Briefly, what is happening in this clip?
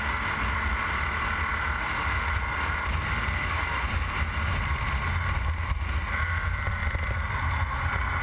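Formula Vee race car's air-cooled Volkswagen flat-four engine running hard at racing speed, heard from on board the car.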